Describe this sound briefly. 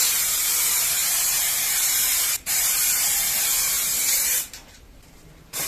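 Aerosol spray paint can spraying.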